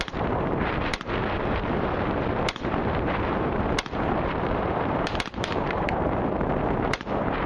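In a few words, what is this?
rifle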